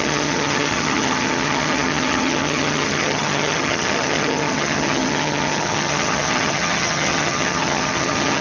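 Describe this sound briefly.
Ice plant machinery running: a loud, steady mechanical drone and hiss with a few steady hum tones, one of them fading in and out.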